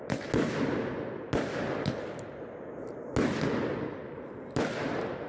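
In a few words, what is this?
firework cake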